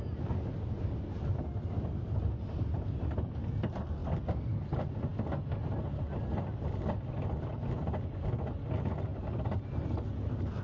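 Roller coaster car running along its track, heard from on board: a steady low rumble with frequent irregular rattling clicks, and wind on the microphone.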